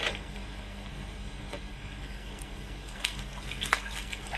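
Water splashing and sloshing as a hand swishes through a basin of soapy, muddy water: a sharp splash at the start, then a quieter stretch, then a run of small splashes and drips about three seconds in.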